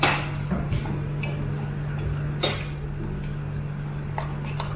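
A cooking utensil clicking and tapping against a stainless frying pan as the food in it is stirred: irregular sharp knocks, the loudest just after the start and about two and a half seconds in, with fainter taps between. A steady low hum runs underneath.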